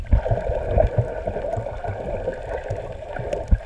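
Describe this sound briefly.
Muffled underwater sound picked up through a camera housing: low water sloshing with irregular knocks and thumps, over a steady droning hum.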